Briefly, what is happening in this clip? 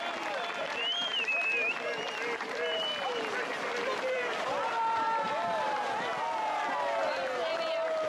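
A crowd of spectators calling and shouting over one another, many voices overlapping with no clear words.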